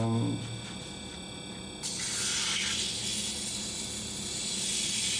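Edge of an old steel saw blade scraping across a spinning copper lap, a steady hiss that starts suddenly about one and a half seconds in, as the blade skims the lap's top layer and lifts copper off it.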